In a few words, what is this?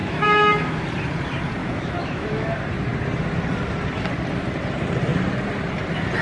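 vehicle horn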